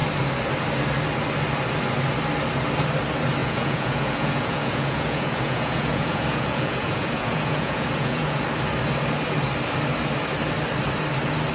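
Steady low hum of kitchen ventilation, with soft rasping as a fresh wasabi root is rubbed in circles on a sharkskin grater.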